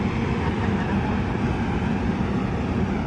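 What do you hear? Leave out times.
Amtrak Capitol Corridor bilevel passenger train standing at the platform with its equipment running.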